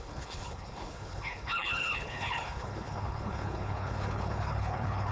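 A rooster crows once, about two seconds in. A low hum grows steadily louder toward the end.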